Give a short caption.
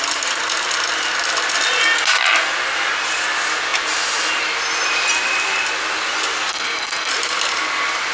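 Angle grinder driving a homemade hammer attachment, driving nails into wood.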